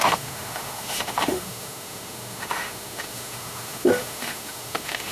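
Hot Wheels blister-carded cars and the cardboard case being handled: scattered short plastic-and-card clicks and rustles, with one sharper knock about three and a half seconds in.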